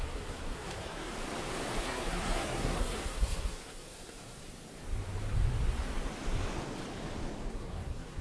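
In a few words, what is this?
ocean waves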